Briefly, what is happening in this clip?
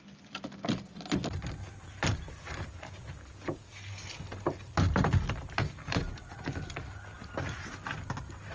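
Plastic car door trim panel being pulled off the door by hand: a string of irregular sharp clicks and knocks as its retaining clips pop loose and the panel rattles.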